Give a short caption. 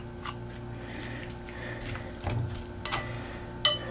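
Scattered light clicks and knocks of chopsticks and spinach against a ceramic suribachi as spinach is put into sesame paste and tossed.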